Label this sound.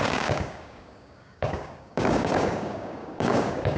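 fireworks cake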